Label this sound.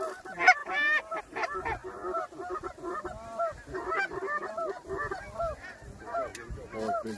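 goose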